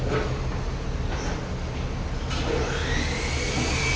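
Workshop machinery running with a steady low hum. About two and a half seconds in, a high whine rises and then holds.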